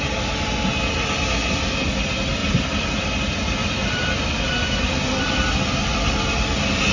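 Steady machinery drone with a few faint, steady whining tones, heard inside an airliner's cargo hold during loading. A single small knock comes about two and a half seconds in.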